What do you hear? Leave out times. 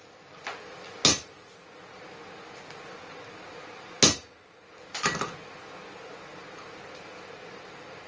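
Blacksmith's hand hammer striking on an anvil, working a red-hot knife blank with a handled chisel.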